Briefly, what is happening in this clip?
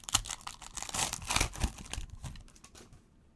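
A 2015 Upper Deck Marvel Vibranium trading-card pack being torn open by hand.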